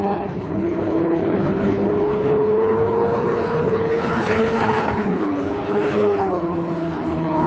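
Several open-wheel dirt-track race cars running at racing speed, their engines overlapping and rising and falling in pitch as they go through the turns. One car passes close about four and a half seconds in, its pitch dropping sharply as it goes by.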